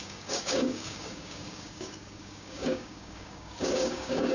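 Chicken wire being picked up and handled: short bouts of metallic rustling and scraping, one about half a second in, a brief one near 3 seconds, and a longer one near the end.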